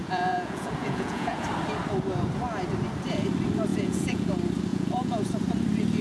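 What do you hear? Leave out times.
A road vehicle passing.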